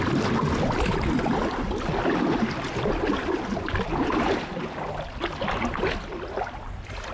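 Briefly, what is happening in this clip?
Water splashing and rushing around a kayak on a river.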